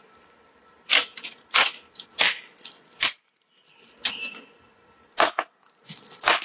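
A wooden stick knocking sharply on a tree trunk: four knocks, a pause, then two more.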